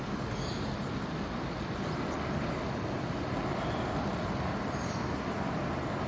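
Steady, even rush of background noise with no distinct events standing out.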